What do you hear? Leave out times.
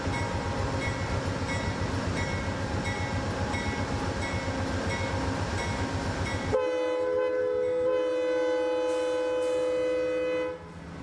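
Amtrak passenger train rolling by close, with steady wheel and rail noise.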